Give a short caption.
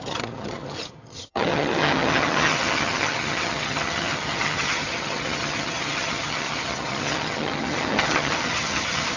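Heavy machinery noise from a scrap-metal shredding and conveying line.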